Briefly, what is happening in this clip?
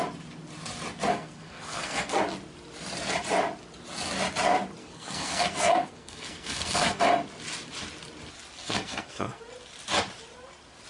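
Knife chopping curly kale on a wooden cutting board.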